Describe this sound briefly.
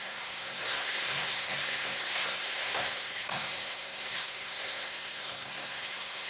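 Cubes of pork shoulder and belly sizzling and frying in a black pan, stirred with a wooden spatula that now and then knocks against the pan. The frying is steady.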